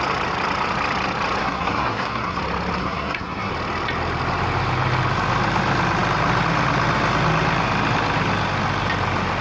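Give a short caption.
The six-cylinder turbo diesel engine of a 1978 John Deere 4440H tractor running steadily, its sound shifting abruptly a few times.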